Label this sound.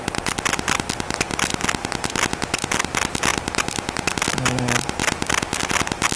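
microphone interference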